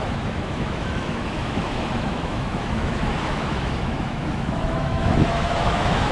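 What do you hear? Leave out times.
Small waves washing onto a sandy shore, with wind buffeting the microphone and a low rumble from the wind.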